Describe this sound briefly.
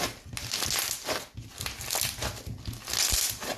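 Blue foam-bead slime (floam) being squeezed and kneaded by hand.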